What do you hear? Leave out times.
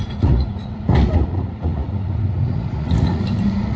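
International rear-loader garbage truck idling steadily while bins knock against the hopper.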